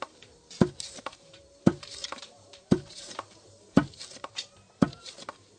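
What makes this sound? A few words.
pestle and mortar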